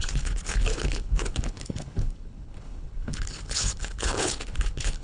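Foil trading-card pack wrapper crinkling and tearing in the hands, in quick crackly bursts that pause briefly midway.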